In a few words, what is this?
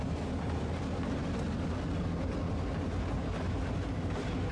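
freight train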